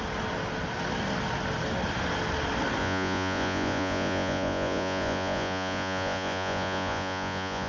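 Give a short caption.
Shinano Railway 115-series electric train standing at a platform, its onboard equipment running with a steady hum and hiss.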